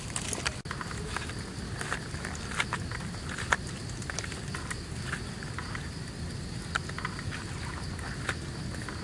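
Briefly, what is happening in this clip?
Soft wet taps and squishes of hands laying and pressing pieces of cooked fish roe into a pan of thick sauce, with a faint steady high-pitched hum underneath.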